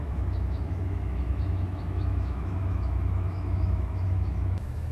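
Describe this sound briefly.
Outdoor background sound: a steady low rumble with many short, high bird chirps scattered throughout.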